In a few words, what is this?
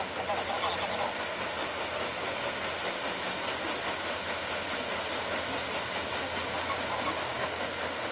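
goose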